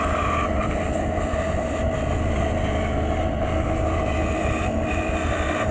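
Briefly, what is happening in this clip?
Benchtop band saw running steadily and cutting a curve through a mahogany board, its motor hum mixed with the blade's cutting noise.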